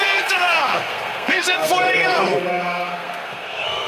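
A man's voice calling out excitedly in two long, sliding shouts with no clear words, the second ending on a held note, over steady arena crowd noise.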